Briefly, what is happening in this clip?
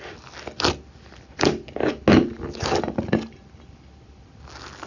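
Hands kneading, squeezing and stretching glossy slime mixed with foam beads and glitter: irregular sticky crackles, pops and squishes as the slime is pressed and pulled apart, with short pauses between handfuls.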